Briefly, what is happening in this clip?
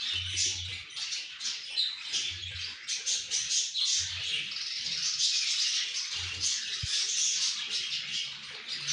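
Budgerigars calling: near-continuous raspy chirping and squawking, made of rapid short notes, with a few brief dips.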